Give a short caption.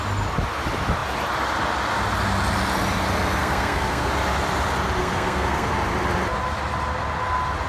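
Busy highway traffic: semi-trucks and cars passing at speed, a steady tyre roar with the low drone of diesel truck engines.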